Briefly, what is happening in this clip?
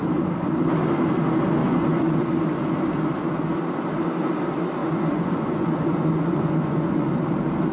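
Steady cabin noise of a McDonnell Douglas MD-11 airliner in cruise: a constant rush of airflow and engine noise.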